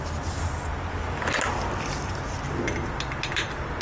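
A few sharp metallic clicks and taps as a gloved hand handles the ARRIS cable modem's circuit board with its metal shield cover and heatsink; the loudest click comes just under one and a half seconds in.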